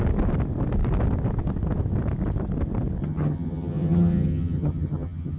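Heavy wind noise buffeting the microphone of a moving vehicle, with a passing motorcycle's engine swelling and fading about four seconds in.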